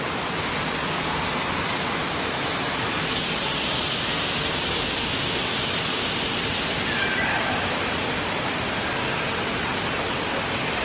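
Steady rushing water of an indoor water park's lazy river: a continuous, even noise with no breaks.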